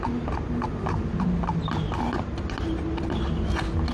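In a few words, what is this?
mule hooves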